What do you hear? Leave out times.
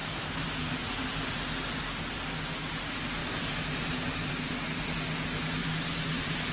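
High-speed catamaran ferry running at about 28.5 knots: a steady low engine drone under a constant rushing hiss of water from its wake and spray.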